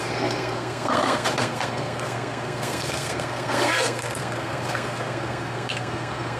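Makeup items being handled and sorted: a short rustle, two sharp clicks and, about three and a half seconds in, a brief rasping scrape, over a steady low hum.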